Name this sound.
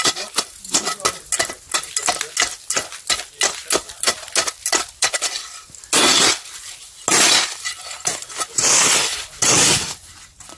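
knocking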